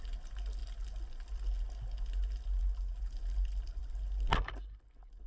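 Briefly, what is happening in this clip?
Underwater water noise picked up through an action camera's housing.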